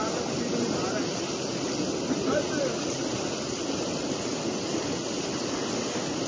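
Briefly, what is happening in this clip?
Tube well water gushing from an outlet pipe into a concrete tank, a loud, steady rush of pouring and churning water.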